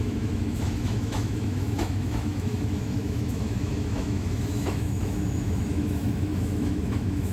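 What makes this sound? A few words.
diesel locomotive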